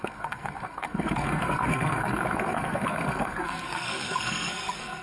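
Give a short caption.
Scuba regulator breathing heard underwater.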